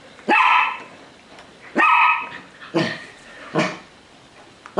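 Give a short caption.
A dog barking in short, sharp barks, about eight of them.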